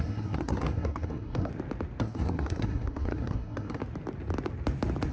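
Fireworks display: many sharp bangs and crackles in quick succession over a steady low rumble.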